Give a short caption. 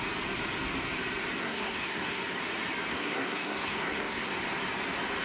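Sawmill band saw running as its blade rips lengthwise through a large squared log: a steady, unbroken machine noise.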